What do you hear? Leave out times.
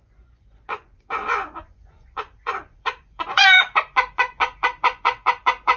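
Chickens calling in a coop.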